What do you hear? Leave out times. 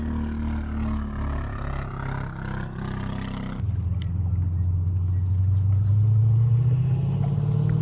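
A motor engine running.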